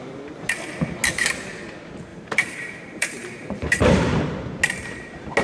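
Steel foil blades clashing: a series of sharp, ringing metallic clicks, roughly one every half second to a second. About three and a half seconds in comes the loudest hit, together with a heavy thud.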